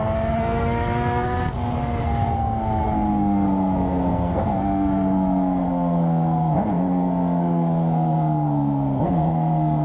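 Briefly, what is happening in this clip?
Kawasaki Z900's inline-four engine running through aftermarket headers and a bare pipe with no muffler, loud and unmuffled. The revs fall steadily.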